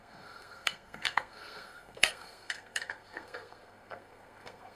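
Light metallic clicks and clinks, about a dozen at uneven intervals with the sharpest a little past two seconds in, as a chrome steel armrest bracket and its bolts are handled and fitted to the underside of an office chair seat.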